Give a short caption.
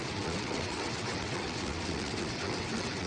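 200 TPH stone-crushing plant running with rock going through it: the crushers, vibrating screen and belt conveyors make a loud, steady mechanical din.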